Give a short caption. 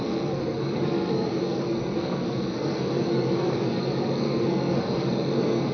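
Jet engines of a B-52 bomber heard from inside the aircraft: a steady, unchanging low drone.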